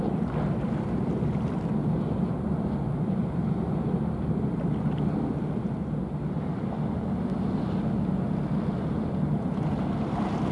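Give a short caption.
Steady low drone of a passing small cargo ship's engine over water.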